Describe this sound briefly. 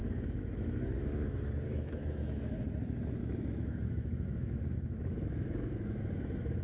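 Yamaha Grizzly 700 ATV's single-cylinder engine running at low speed, its pitch rising and falling with the throttle.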